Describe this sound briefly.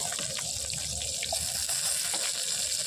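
Chopped onion and tomato sizzling in hot oil and masala in a pan as they are scraped in off a steel plate with a knife, with light irregular clicks of the knife on the plate.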